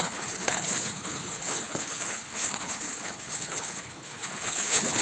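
Black plastic rubbish bag rustling and crinkling as its neck is twisted and tied, a faint irregular crackle.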